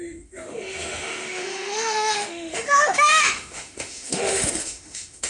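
Young children's voices calling out in play, with a loud, high-pitched squeal about three seconds in.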